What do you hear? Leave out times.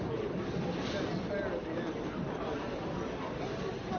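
Bowling alley din: a steady rumble of balls rolling down the lanes, with background chatter.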